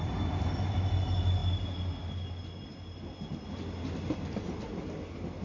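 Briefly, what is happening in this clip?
A passenger train passing close by on the adjacent track.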